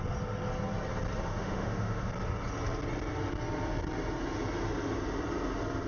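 Steady engine and road noise of a moving long-distance coach, heard from inside its onboard toilet cubicle.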